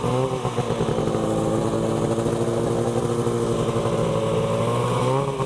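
Snowmobile engine running at a steady, fairly low speed, its pitch dipping briefly about five seconds in and then recovering.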